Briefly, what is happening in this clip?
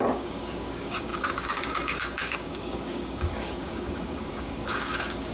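Kitchen knife cutting and hollowing out squash, eggplant and peppers on a plastic cutting board. The blade makes irregular sharp clicks and short scrapes against the board and the vegetables.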